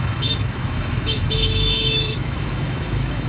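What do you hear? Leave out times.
Steady low rumble of a motorbike riding in traffic, with a vehicle horn honking.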